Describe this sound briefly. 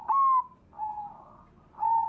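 Several zebra doves (perkutut, including Bangkok-bred birds) cooing at once in overlapping phrases of short, quick notes.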